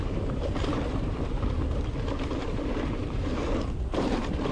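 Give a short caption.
Electric mountain bike riding over a rough dirt and gravel track: wind rushing over the microphone, with tyres crunching on loose stones and the bike knocking and rattling over bumps throughout.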